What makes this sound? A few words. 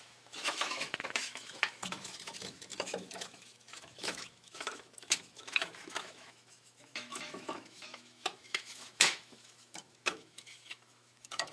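kindling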